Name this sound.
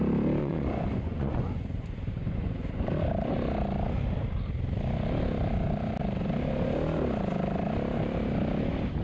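motorcycle engine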